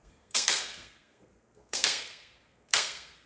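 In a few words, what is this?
hand tool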